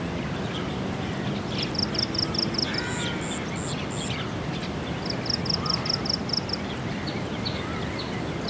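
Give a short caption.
Rural field ambience at daybreak.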